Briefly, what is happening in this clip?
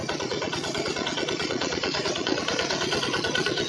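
Small engine of a miniature water pump running steadily with a rapid, even putter.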